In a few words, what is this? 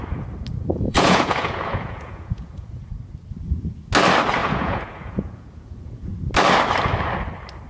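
pistol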